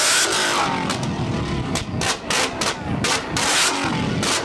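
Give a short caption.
Car engine held against a two-step launch rev limiter.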